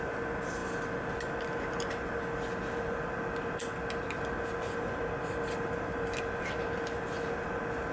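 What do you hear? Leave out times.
A steady background hum with a few fixed tones, under scattered light clicks and taps as the small parts of a Glock 43 pistol and a metal cleaning rod with patches are handled during cleaning.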